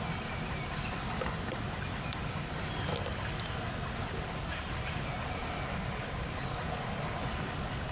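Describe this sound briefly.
Woodland ambience with small birds calling.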